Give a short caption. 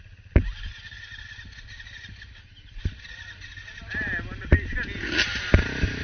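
Enduro dirt bike engine running on a rough snowy trail, with many sharp knocks and rattles from the bike jolting over rocks.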